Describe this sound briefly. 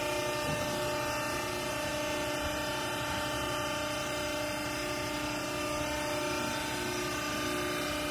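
Hydraulic power unit of a vertical used-clothes baler running with a steady motor hum.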